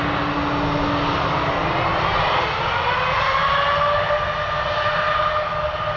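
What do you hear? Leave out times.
Boeing 777-300's Pratt & Whitney PW4090 turbofans spooling up from idle to takeoff thrust.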